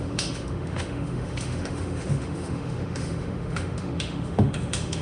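Wooden spoon stirring soft cream cheese frosting in a ceramic bowl: faint squishing with scattered light clicks of the spoon against the bowl, over a steady low hum.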